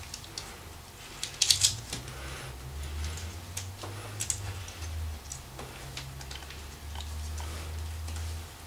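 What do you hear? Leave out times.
Clothing rustling and small sharp clicks as a jacket's buttons are undone by hand, over a low steady hum.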